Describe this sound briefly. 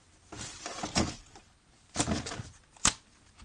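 Paper magazine pages being turned and handled: a series of short rustles and flicks.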